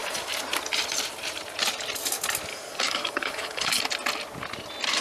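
Cambodian bamboo train (norry) platform being lifted and set down onto its steel wheel axles on the rails: a scattered series of sharp clacks and clinks of wood against metal, the loudest knock about four seconds in.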